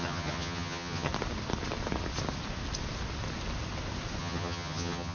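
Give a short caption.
Steady rain.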